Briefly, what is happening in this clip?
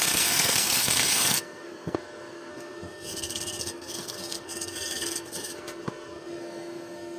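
Several short bursts of hissing: one brief, louder burst.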